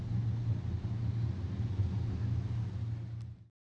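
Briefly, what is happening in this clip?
Nissan Skyline drag car launching side by side with another car and accelerating down the strip, its engine pitch climbing through the gears with a drop at each shift.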